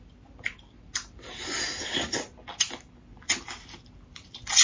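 Eating sounds from small cooked sea snails picked out with a toothpick: short wet clicks and smacks from the mouth, with chewing and a longer hiss about two seconds in.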